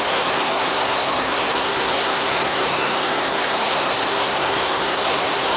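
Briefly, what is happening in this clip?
Onboard sound of an FX-79 flying-wing model plane in cruise: a steady rush of air and propeller noise with a constant motor hum, picked up by the plane's own camera.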